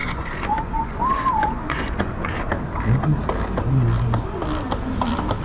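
Light, scattered clicks and knocks of hand tools being handled in a workshop, with a faint wavering high tone about half a second in.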